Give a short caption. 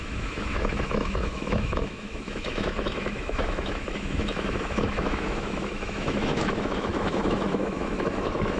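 Electric mountain bike clattering and rumbling over a rough, rocky track, a steady loud rattle with many small knocks throughout.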